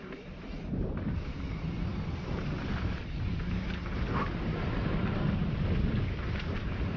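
Wind buffeting the microphone of a mountain biker's camera on a fast downhill run, over the rumble and rattle of the bike's tyres on rough dry dirt, with a few sharp knocks. It gets louder about half a second in.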